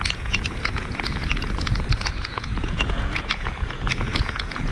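Summer rain falling around a kayak: a dense, irregular run of sharp drop taps over a low rumble.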